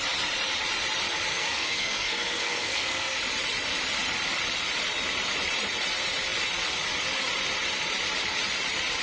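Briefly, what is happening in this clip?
Band sawmill blade cutting lengthwise through a teak log, a steady, unbroken sawing noise.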